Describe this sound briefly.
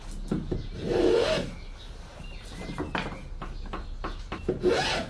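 Small block plane shaving the edge of a small piece of wood by hand.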